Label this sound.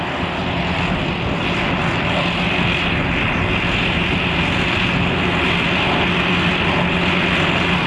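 tractor engine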